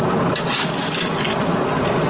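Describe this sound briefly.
Coal forge fire burning hard under a steady air blast, a continuous rushing noise with a faint hum. Scattered sharp crackles and clicks come from the burning coal and the iron in the fire.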